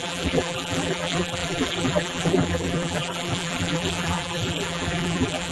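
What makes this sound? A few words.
waterfall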